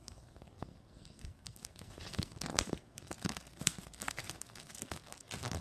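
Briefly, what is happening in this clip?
Clear plastic film being peeled off a packaging box, crinkling and tearing in irregular crackles.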